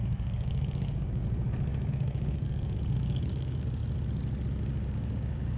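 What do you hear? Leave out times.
Harley-Davidson Road Glide's V-twin engine running steadily at cruising speed, with a hiss of wind and road noise over it.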